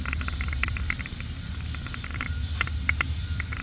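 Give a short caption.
Steady low rumble of a boat's engine, with scattered bursts of quick sharp clicks.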